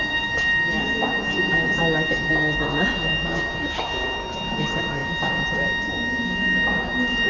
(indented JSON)
{
  "title": "Ghent, Belgium - Sint-Baafs organ tuning Tuesday 30 June 2015",
  "date": "2015-06-30 13:32:00",
  "description": "walking into St. Baafskathedraal while the big organ is being tuned. listening to small snippets of conversation in various languages. then walking out.",
  "latitude": "51.05",
  "longitude": "3.73",
  "altitude": "17",
  "timezone": "Europe/Brussels"
}